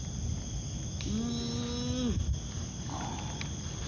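A person's low, drawn-out moan, held on one pitch for about a second and then falling away; the tail of an earlier moan drops off right at the start. Insects chirp steadily in the background.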